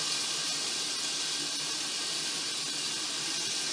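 Oiled zucchini slices sizzling in a closed electric contact grill: a steady high hiss.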